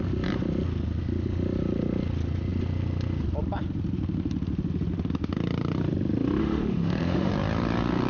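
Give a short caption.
Dirt bike engine running under way, the revs rising and falling with the throttle, with clatter from the bike over rough trail ground.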